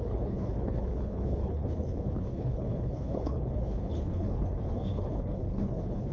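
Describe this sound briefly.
A steady low rumble fills the sound throughout. Over it come scattered faint ticks and a few brief squeaks from a tennis rally on a hard court: ball hits and shoe squeaks.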